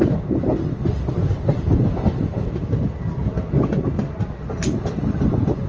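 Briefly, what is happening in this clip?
DEMU passenger train running, its wheels rumbling and clacking over the rail joints.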